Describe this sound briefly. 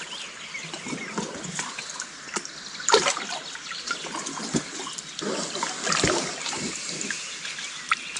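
Double-bladed paddle dipping and pulling through calm water beside a packraft, with irregular splashes and drips trickling off the blades.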